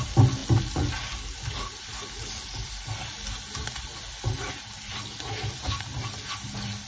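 Silicone spatula stirring and scraping coarsely ground toor dal with onions in a nonstick frying pan, with a light, steady sizzle of oil. The dal is being fried until dry and crumbly.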